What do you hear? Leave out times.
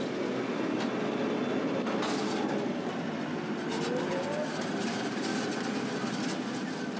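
Tractor engine running steadily while pulling a seed drill through a food plot, with frequent short knocks and rattles from the machinery.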